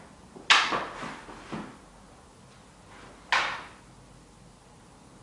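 Rattan practice sticks clacking against each other: a sharp clack about half a second in, a second one about three seconds in, and a few lighter knocks between.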